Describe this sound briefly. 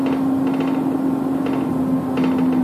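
Inside a bus: a steady drivetrain whine over the engine's rumble, sliding slowly down in pitch as the bus slows for a roundabout. Irregular light rattling ticks come from the cabin.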